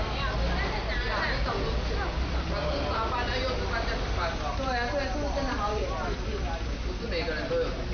菁桐里, Jingtong St., Pingxi Dist., New Taipei City - Walking in a small alley
Walking in a small alley
Binaural recordings, Sony PCM D50
Pingxi District, New Taipei City, Taiwan, 5 June 2012